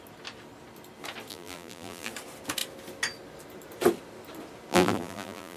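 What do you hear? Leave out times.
Panini Obsidian trading-card boxes and packs being handled on a table: irregular clicks, taps and crinkling of wrap and cardboard.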